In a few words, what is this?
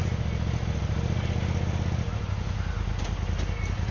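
UTV engine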